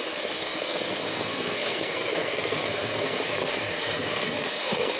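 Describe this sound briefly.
Electric hand mixer running steadily, its beaters whipping egg whites in a plastic bowl while sugar is added gradually.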